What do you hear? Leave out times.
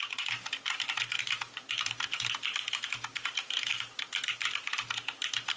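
Continuous touch-typing on a 40% Minivan Low Writer mechanical keyboard with Kailh Box Brown tactile switches in a 3 mm bamboo plate: rapid, overlapping keystroke clacks.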